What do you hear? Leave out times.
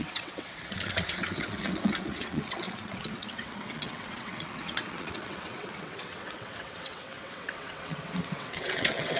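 Model railway train, a steam locomotive and coaches, running along the layout's track: a steady run with a dense clicking of wheels over rail joints and points.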